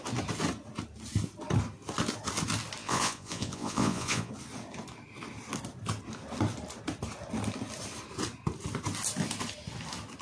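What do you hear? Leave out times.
Scissors slitting the packing tape along a cardboard box's seam, with irregular scrapes, clicks and crinkling of cardboard and plastic wrap.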